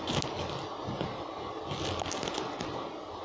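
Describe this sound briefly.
Irregular sharp clicks and crackles over a faint hiss: handling noise from a hand-held phone carried while walking.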